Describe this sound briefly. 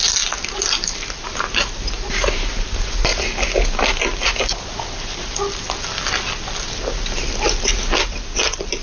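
Close-miked eating sounds of a double cheeseburger being bitten and chewed: soft bites into the bun and wet chewing, with many small mouth clicks and smacks.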